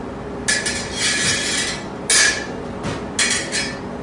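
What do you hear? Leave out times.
Steel smallsword blades clinking and scraping against each other as the blades are engaged and pressed. The sound comes in about seven separate contacts, some short clinks and some longer slides of blade along blade.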